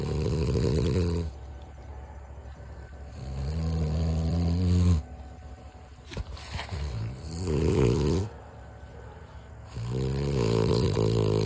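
French bulldog snoring: four long snores a couple of seconds apart, each lasting one to two seconds.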